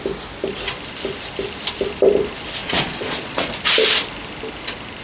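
Marker pen writing on a whiteboard: a quick run of short, faint squeaks and scratches as letters are drawn, with one longer scratchy stroke about three and a half seconds in.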